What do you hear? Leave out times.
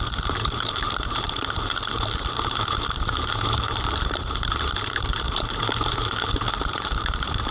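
A car driving on a wet road in heavy rain: a steady hiss of tyres and rain over a low rumble, unbroken throughout.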